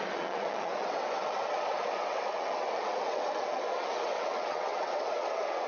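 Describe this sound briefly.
HO-scale model trains with Piko MAK diesel locomotives running on the layout's track: a steady whirr and rumble of motors and wheels on the rails.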